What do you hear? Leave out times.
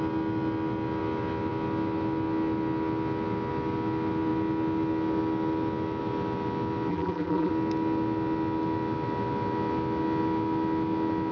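Cabin noise of a Boeing 737-800 climbing after take-off: the steady drone of its CFM56-7B turbofan engines, with several steady tones over the rush of air.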